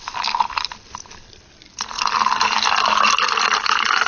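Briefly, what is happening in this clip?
Sparkling water poured from a bottle into a glass mug of ice: a few short splashes.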